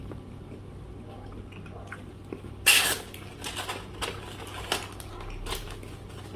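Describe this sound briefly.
A man chewing a mouthful of burger, with soft wet mouth clicks and smacks.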